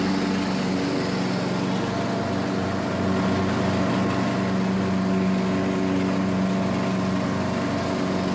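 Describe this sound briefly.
Riding lawn tractor's engine running at a steady speed while mowing grass.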